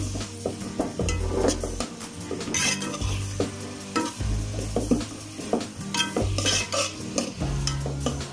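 Perforated metal spoon stirring sliced onions, green chillies and ginger-garlic frying in oil in a metal pot: repeated scrapes and clicks of the spoon against the pot over a soft sizzle, as the onions are sautéed.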